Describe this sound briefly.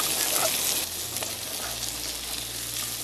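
Shrimp, garlic cloves and cherry tomatoes sizzling in a frying pan, stirred and scraped with a wooden spatula.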